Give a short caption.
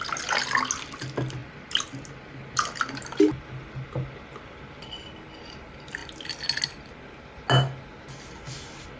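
Tabletop sounds of making iced tea: a string of clinks and knocks from a tall glass of ice cubes and a ceramic mug, with the rustle of a tea-bag sachet and liquid sounds. Two longer noisy stretches stand out.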